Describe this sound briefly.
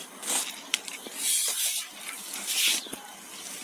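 A stick digging and scraping through moist worm compost.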